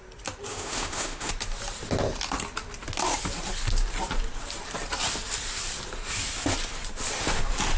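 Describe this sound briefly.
Taped cardboard shipping case being opened: packing tape tearing and cardboard scraping and rustling as the case is slit and pulled apart, with scattered clicks.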